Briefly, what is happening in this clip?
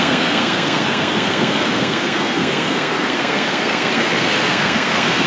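Storm-driven sea surf breaking continuously on the shore, a steady noisy wash of waves.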